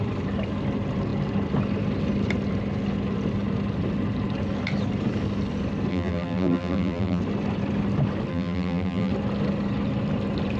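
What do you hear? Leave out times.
Small boat's outboard motor running with a steady hum, water washing against the hull, and a few short sharp clicks.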